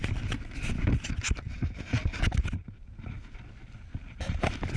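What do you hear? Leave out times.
Action camera being handled and knocked about.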